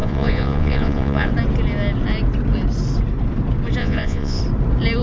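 Steady low rumble of a car's engine and road noise heard from inside the cabin, under a boy's talking; it cuts off suddenly at the end.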